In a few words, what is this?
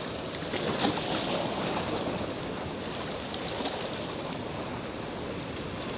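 sea waves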